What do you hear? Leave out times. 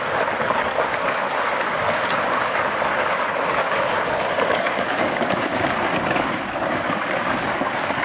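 Flexible plastic rescue litter dragged over a gravel road.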